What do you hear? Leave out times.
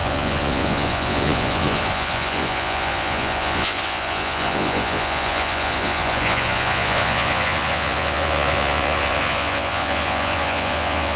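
A 1964 Massey Ferguson 35X tractor engine running steadily under load while pulling a mounted plough through soil.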